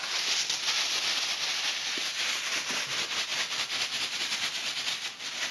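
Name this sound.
plastic bag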